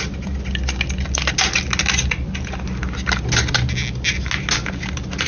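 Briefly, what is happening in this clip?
Hands pulling a laptop hard drive free of its rubber mounting and plastic case: irregular small clicks, crackles and rustles of rubber, plastic and metal parts being handled.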